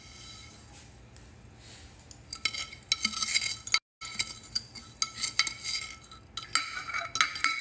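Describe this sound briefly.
Repeated irregular clinks and scrapes against a glass mixing bowl, the glass ringing briefly after each knock, as sugar is tapped and scraped out of a container onto butter. The clinks come in clusters.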